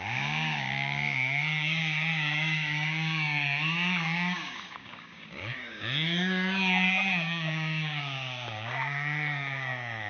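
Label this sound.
chainsaw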